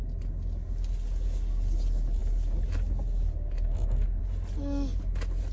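Steady low road and engine rumble inside a moving car. A short pitched sound, about a quarter of a second long, comes about four and a half seconds in.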